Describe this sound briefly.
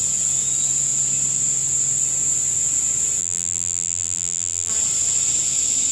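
Insects singing in a steady, high-pitched chorus: one unbroken shrill tone, with a fainter, higher buzz above it that keeps starting and stopping. A faint low hum runs underneath.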